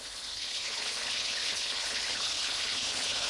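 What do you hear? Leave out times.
Raw chicken pieces sizzling as they fry in hot oil in a black karahi while being stirred with a wooden spatula.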